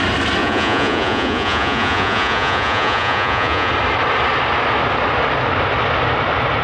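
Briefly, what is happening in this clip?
Airbus A320-232 jet airliner with IAE V2500 turbofans landing: steady jet engine noise on the flare.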